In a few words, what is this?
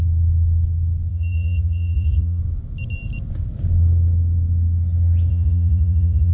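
metal detector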